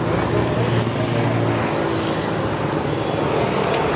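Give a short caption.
Road traffic going by.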